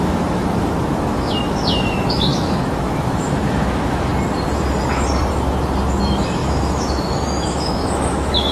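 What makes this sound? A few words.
birds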